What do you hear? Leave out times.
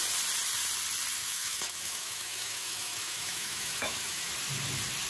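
Water sprinkled onto a hot non-stick dosa tawa, sizzling as it cools the pan before the next dosa. The loud hiss starts suddenly.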